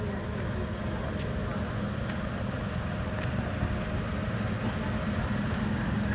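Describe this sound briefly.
Steady outdoor background noise of motor traffic, with a low hum and a few faint ticks.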